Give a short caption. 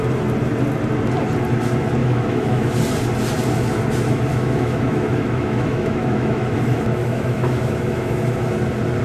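Steady low hum of kitchen machinery, such as ventilation or burners, at a takoyaki grill.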